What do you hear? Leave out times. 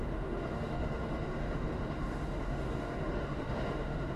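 Electric multiple-unit train running steadily along the line, heard from inside the car: an even rumble of wheels on rail with a faint steady hum.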